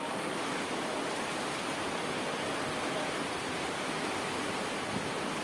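Heavy rain pouring down in a loud, steady hiss.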